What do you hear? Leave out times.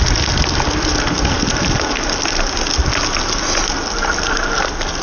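Electric mountain board rolling on pneumatic tyres over cracked asphalt: a steady low rumble of the tyres with scattered crackling clicks from grit and cracks in the road, heard close from a board-mounted camera.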